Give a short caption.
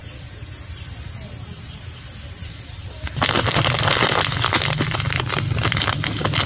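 Insects keep up a steady high buzz.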